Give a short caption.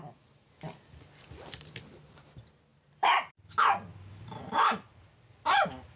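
A chihuahua barking, about a dozen sharp, high-pitched single barks at uneven intervals.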